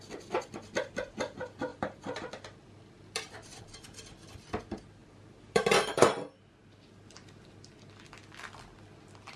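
Kitchen knife scraping and tapping along the sides of a metal baking tray, about four quick strokes a second, loosening a baked Swiss roll sponge from the tin. A few scattered ticks follow, then a louder clatter lasting about half a second, just after five and a half seconds in.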